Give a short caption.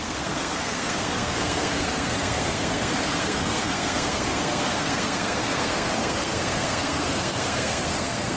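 Sea surf breaking and washing over shore rocks.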